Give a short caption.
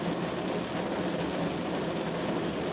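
Rain falling on a moving car, heard from inside the cabin, over the steady hiss of tyres on a wet road and engine hum. A steady, even noise with faint scattered drop ticks.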